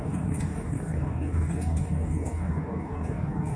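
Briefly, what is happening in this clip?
Steady cabin drone of an Airbus A320-family airliner in the climb after takeoff: engine and airflow rumble, heaviest in the low end, with a faint hiss above that swells slightly now and then.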